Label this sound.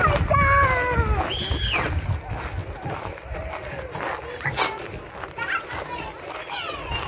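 children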